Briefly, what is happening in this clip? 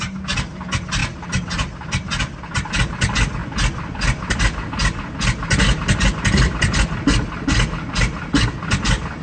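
North American T-6 Texan's Pratt & Whitney R-1340 radial engine being cranked for a start.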